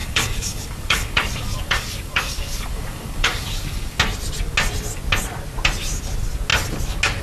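Chalk writing on a blackboard: a faint, irregular run of short taps and scratches, about two a second, as symbols are written out.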